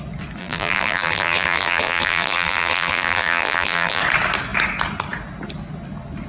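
Audience applauding: clapping starts about a second in, swells quickly, then dies away after about five seconds, leaving a few last scattered claps.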